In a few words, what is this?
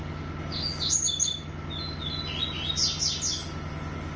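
songbird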